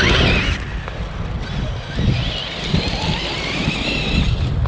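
Brushless motor of a 6S RC basher truck (Hobbywing Max6 1650kv) whining up in pitch as the truck launches, then a steady, wavering whine as it runs at speed. Wind rumbles on the microphone throughout.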